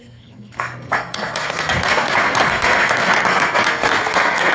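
Audience applauding: it starts about a second in and quickly builds to loud, steady clapping from many hands.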